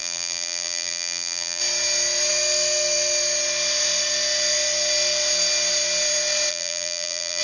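EXI 450 electric RC helicopter hovering: the Helium 2210 brushless motor and its pinion driving the main gear give a steady high-pitched whine, with the rotor blades' hum beneath it.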